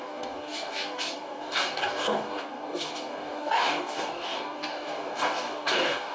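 A few sharp knocks and clacks of hard objects being handled, the loudest a little under three and a half seconds in, over a steady background hum.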